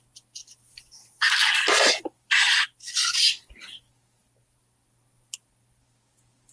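Small circuit boards handled by hand: three short bursts of rubbing and scraping about one and a half to three and a half seconds in as a Kingston mSATA SSD is fitted against its mSATA-to-SATA adapter's socket, with a few faint clicks before and after.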